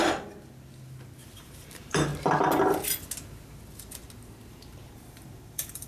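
One sharp blow of a heavy soft-faced hammer on a square steel tube clamped in a steel angle plate, tapping it down to seat it. About two seconds later comes a short metallic clatter as the hammer is set down on the steel mill table, followed by a few light clicks.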